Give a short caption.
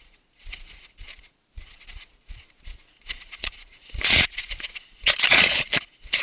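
Brush, twigs and leaf litter scraping and crackling against a camera strapped to a running dog's head, with many quick knocks as it moves.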